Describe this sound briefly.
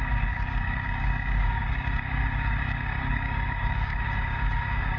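Motorcycle engine running steadily at road speed, heard from the riding bike itself, under a continuous low rumble of wind on the microphone.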